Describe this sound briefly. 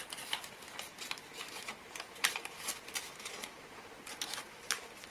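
Origami paper being folded and creased by hand: scattered soft crinkles, clicks and taps of paper and fingertips.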